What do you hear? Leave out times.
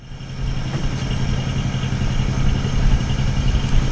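A sailing yacht's inboard engine running at steady revs while motoring.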